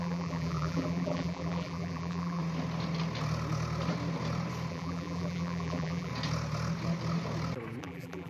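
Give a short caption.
Backhoe loader's diesel engine running steadily with a low, even hum, with a few sharp knocks now and then.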